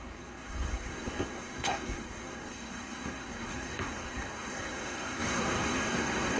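A few scattered sharp clicks and knocks over a steady hiss, the loudest a short low knock near the end: steps in new plastic-soled shoes and the phone being handled as it moves.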